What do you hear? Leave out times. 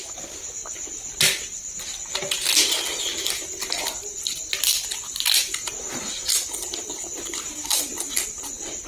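Close-up chewing and mouth sounds of a man eating rice and pork by hand, with scattered sharp wet clicks and smacks and a couple of short rustling bursts.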